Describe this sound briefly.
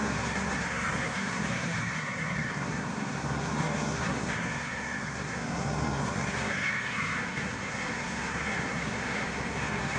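Lamtrac LTR6125 tracked forestry carrier running under steady load, its Denis Cimaf 180D mulcher head spinning and grinding through standing saplings and brush.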